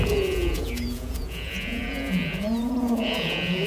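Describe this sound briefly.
African buffalo calling: a series of low bleating calls that rise and fall in pitch.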